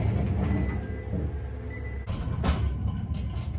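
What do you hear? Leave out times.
Forklift running as it pulls up to the rear of the box truck and lifts a loaded pallet off it, giving a steady low rumble. A few knocks and clanks from the forks and the pallet come through it.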